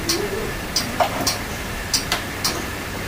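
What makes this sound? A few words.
ticking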